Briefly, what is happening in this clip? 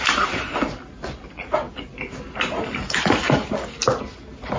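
Close-up chewing and biting of a chipotle cheddar chicken wrap: irregular soft mouth clicks and smacks as the tortilla and filling are chewed.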